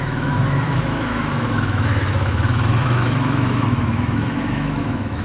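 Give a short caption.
A motor running steadily: a low hum with a hiss over it.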